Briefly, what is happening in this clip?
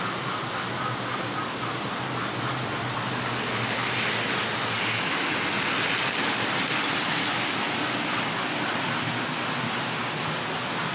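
Model trains running on the layout.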